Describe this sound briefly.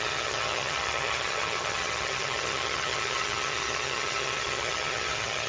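2003 Mazda Miata NB's drivetrain running with the car on jack stands and the wheels turning.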